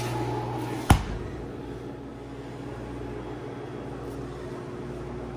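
A stainless-steel undercounter refrigerator door shutting with a single sharp knock about half a second in, over a steady low hum.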